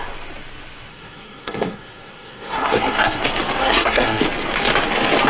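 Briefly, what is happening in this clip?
Footsteps and knocks on wooden boards.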